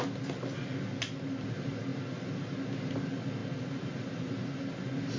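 Steady low mechanical hum, with a few soft clicks: one just after the start, one about a second in and one near the end.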